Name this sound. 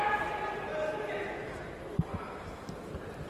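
judo mat thud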